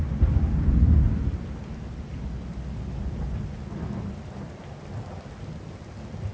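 Thunder rumbling over steady rain, the rumble dying away after about a second and a half and leaving the hiss of rain, which slowly grows fainter.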